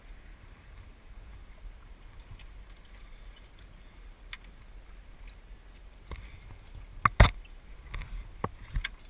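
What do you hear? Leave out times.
Small El Toro sailing dinghy moving slowly under sail: a low rush of water and wind against the hull. A few sharp knocks.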